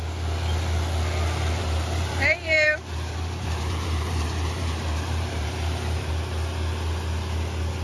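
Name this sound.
vehicle engine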